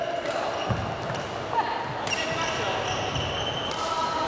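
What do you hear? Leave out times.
Badminton rallies in a large reverberant hall: sharp racket strikes on the shuttlecock and short squeaks of court shoes on the wooden floor, over a background of indistinct chatter.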